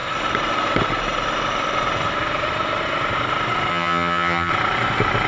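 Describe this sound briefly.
Sodi kart's 390cc four-stroke engine heard onboard.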